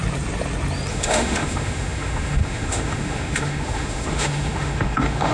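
Pieces of raw pork rib dropped by hand into a copper cazo of bubbling liquid over a wood fire, giving a few soft splashes and plops, over a steady low hum.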